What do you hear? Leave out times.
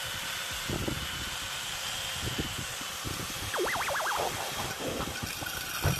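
Makita handheld angle grinder with a diamond blade running and wet-cutting a ceramic tile, water trickling onto the blade from a bottle feed.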